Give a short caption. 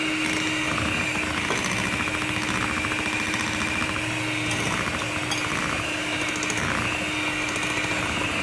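Electric hand mixer running at a steady speed, its beaters churning thick cake batter in a glass bowl as mashed banana is mixed in. A constant motor hum with occasional light clicks.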